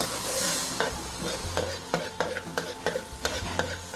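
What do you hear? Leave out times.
Minced garlic sizzling in a little oil in a steel wok while a metal ladle stirs it. The ladle scrapes and clicks against the wok.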